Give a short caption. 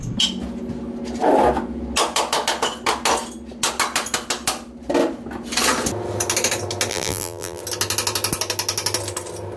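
A string of clicks, clinks and rattles from hands-on work on a broken ceramic washbasin. Broken basin shards are gathered up, and runs of rapid ratcheting clicks come from a wrench turning the seized wall anchor bolts.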